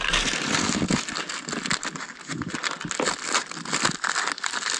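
Plastic zip-top bag crinkling and rustling as it is handled, in quick irregular crackles.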